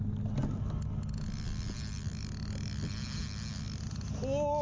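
Evinrude outboard motor running steadily at trolling speed, a low even hum. Near the end, a person's voice starts a long held note.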